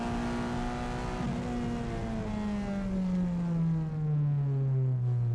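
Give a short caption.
Honda Civic Si's 2.0-litre K20 naturally aspirated four-cylinder VTEC engine under hard acceleration.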